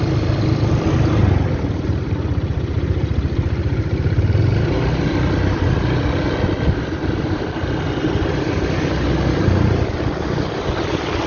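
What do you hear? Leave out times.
Motor scooter running as it is ridden along a road, with a steady low rumble.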